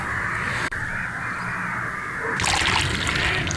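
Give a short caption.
Steady rushing of a fast-flowing river.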